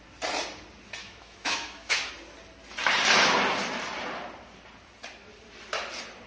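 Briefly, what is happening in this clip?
Steel hand trowel scraping and slapping wet cement mortar onto a granite strip: a string of short scrapes.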